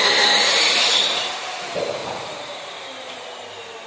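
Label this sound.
power tool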